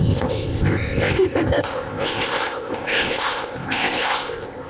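A few short pitched cries in the first two seconds. Then, after a cut, dry kibble rattling and crunching in a plastic bowl as a pet eats from it, in uneven surges.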